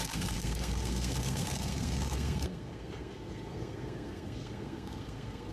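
Car cabin rumble with a rapid run of clicks and rattles from a plastic iced-coffee cup being handled close to the microphone; about two and a half seconds in it cuts off abruptly to a quieter, steady cabin hum.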